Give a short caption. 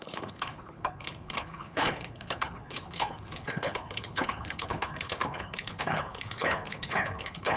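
Irregular metallic clicks, clinks and knocks of steel parts and tools being handled during front hub and wheel bearing work, some strikes ringing briefly.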